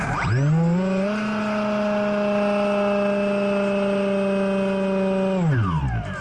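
Multiplex EasyStar II's electric pusher motor and propeller, recorded from the plane's onboard camera: throttled up about half a second in to a steady whine, held for about five seconds, then throttled back, the pitch falling away near the end.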